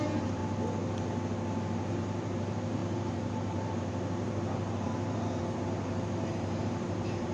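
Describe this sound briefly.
Diesel passenger train at a station platform: a steady engine hum with several held tones.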